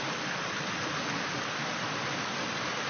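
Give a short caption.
Steady rushing water of a small stream pouring over a low ledge.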